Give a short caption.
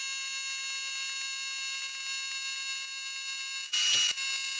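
AC TIG welding arc on aluminium plate, with the AC frequency turned down to 60 Hz and a balled tungsten, giving a steady high-pitched buzz. The buzz runs in long stretches, broken by a few short pauses as the weld is laid.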